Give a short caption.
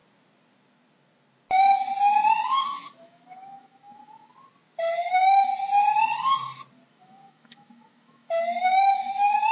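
Gibbon calling.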